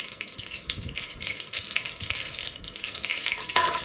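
Hot oil sizzling and crackling in an aluminium pressure pan as mustard seeds and chana dal fry for a tempering, the dal browning towards golden.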